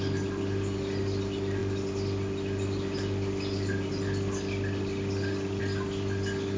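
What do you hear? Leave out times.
A low steady hum, with faint scattered soft ticks of wet acrylic paint dripping off the edges of the tilted canvas.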